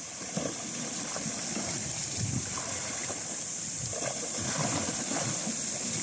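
Sea water lapping and gurgling against shoreline rocks in small, irregular splashes, over a steady high hiss.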